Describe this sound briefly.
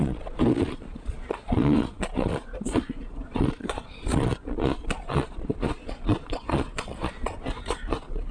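Close-miked biting and chewing of a chunk of refrozen shaved ice: dense, rapid crunches throughout.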